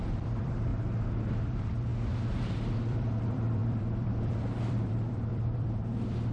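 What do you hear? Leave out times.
2018 Nitro Z20 bass boat's outboard motor running at a steady pitch as the boat heads into light lake chop.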